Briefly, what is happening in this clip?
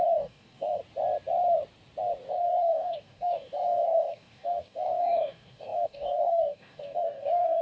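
Spotted doves cooing: two short coo phrases in the first part.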